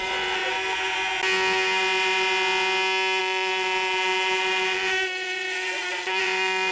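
Several plastic vuvuzela-style horns blown together, a steady buzzing drone of overlapping pitches. The sound thickens about one and a half seconds in and dips briefly about five seconds in before picking up again.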